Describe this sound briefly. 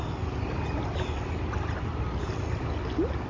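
Outboard motor of a small open boat running at speed while towing an inflatable life raft, over a steady low rumble.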